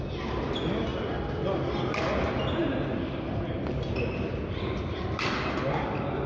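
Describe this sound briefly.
Badminton rackets striking a shuttlecock.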